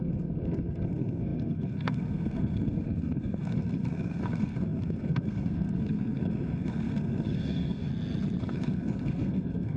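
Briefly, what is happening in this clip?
Steady low rumble of wind on the microphone of a bicycle-mounted camera while riding along a road, with a few faint clicks.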